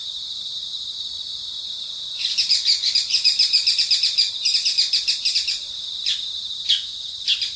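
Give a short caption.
Outdoor insect and bird ambience.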